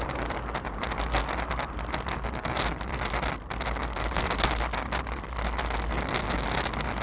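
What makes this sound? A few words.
wind noise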